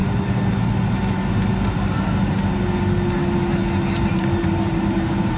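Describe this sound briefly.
Steady cabin noise inside a Boeing 757-200 near the wing: a low engine and airflow rumble with a steady hum that drifts slightly in pitch.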